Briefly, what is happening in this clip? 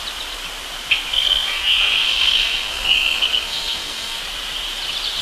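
Wild birds chirping and trilling in a high, continuous chorus over a steady outdoor hiss.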